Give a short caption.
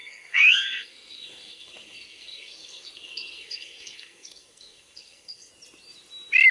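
Eurasian blackbird singing.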